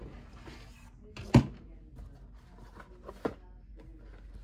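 Handling noises of objects being picked up and set down on a table, with one sharp knock about one and a half seconds in and a few lighter taps and clicks around three to three and a half seconds.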